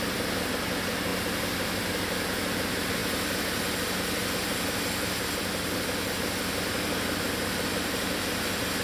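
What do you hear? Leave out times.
Log band saw and sawmill machinery running with a steady, loud mechanical noise that holds level without a break.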